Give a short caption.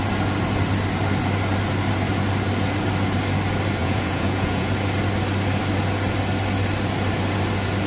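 Steam hissing steadily as it escapes from beneath the standing HGS-class steam locomotive.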